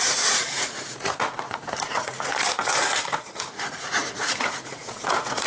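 Paper and foam layers of a cardboard greeting-card case being torn and pried apart by hand: irregular ripping and crinkling with sharp cracks here and there.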